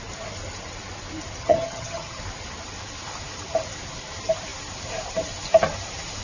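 Chopped garlic sizzling in hot oil in a nonstick wok, a steady soft hiss, while a wooden spatula stirs it and knocks against the pan about five times.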